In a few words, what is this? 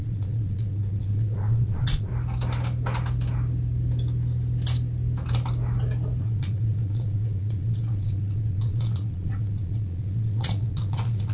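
printer parts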